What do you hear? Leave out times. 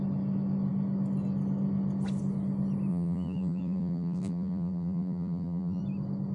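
Steady low motor hum holding one pitch and slowly fading.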